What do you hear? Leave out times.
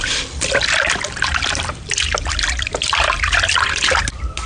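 Water poured into a basin.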